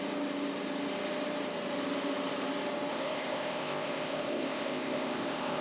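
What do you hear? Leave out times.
New Holland self-propelled forage harvester running steadily as it chops maize, with a tractor alongside: a continuous machine drone with fixed hum tones.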